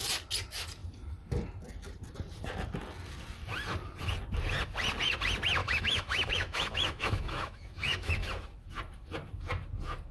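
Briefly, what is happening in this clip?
A few quick squirts of a trigger sprayer.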